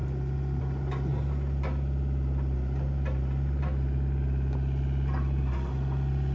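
Heavy-equipment diesel engine running steadily at a low, even speed, with a few faint clicks over the drone.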